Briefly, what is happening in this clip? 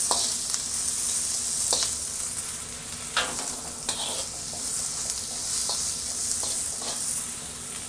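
Diced onion, capsicum and cabbage sizzling in hot oil in a wok on high heat while a slotted spatula stirs and scrapes them around.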